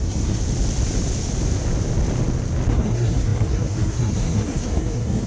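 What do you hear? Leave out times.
Wind buffeting the microphone in a steady, heavy rumble, over waves washing in among rocks and wooden pilings.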